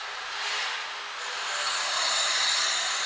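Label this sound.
power tool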